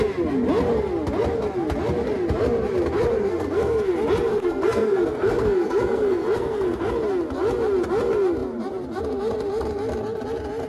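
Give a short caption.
Sport motorcycle engines revved hard again and again.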